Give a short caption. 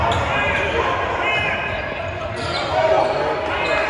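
A basketball being dribbled on a hardwood gym floor, the bounces echoing in the large hall, over a steady background of spectators' and players' voices.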